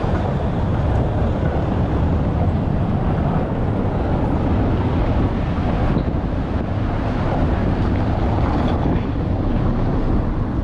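Loud, steady rumbling of wind buffeting the camera's microphone while walking outdoors.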